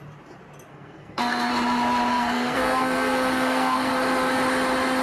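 Electric mixer grinder running, grinding onion, tomato, garlic and ginger with a little water into a masala paste: a loud, steady whirring hum that starts about one and a half seconds in, rises slightly in pitch a little later, and cuts off suddenly near the end.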